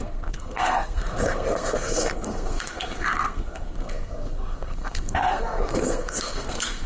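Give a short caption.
Close-miked mouth sounds of a woman eating braised beef bone marrow: chewing and sucking the soft marrow, with many short sharp clicks and smacks throughout. A steady low hum runs underneath.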